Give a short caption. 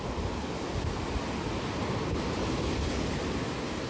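Sea surf breaking and washing up the sand, with wind rumbling on the microphone.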